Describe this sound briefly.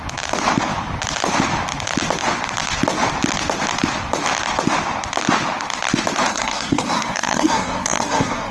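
Brothers Pyrotechnics Crazy Mini, a 100-shot firework cake, firing continuously.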